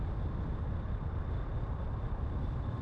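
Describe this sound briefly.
Steady road noise of a car driving through city traffic: engine and tyre rumble with a faint continuous high whine.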